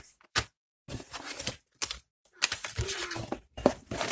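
Plastic zip-lock and foil antistatic bags crinkling and rustling in irregular bursts, with small clicks, as parts are handled and lifted out of a cardboard parcel.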